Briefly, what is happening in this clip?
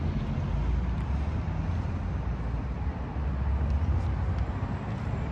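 A motorcycle's 900 cc parallel-twin engine, the Triumph Street Twin's, running at idle as a steady low rumble.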